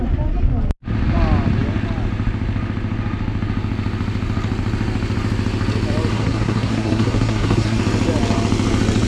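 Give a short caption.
Steady low hum of an idling engine.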